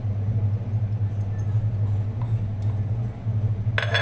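A pot of rice, chicken and water boiling hard on a gas stove, under a steady low hum. A short metallic ring comes near the end.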